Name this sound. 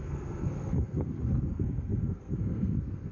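car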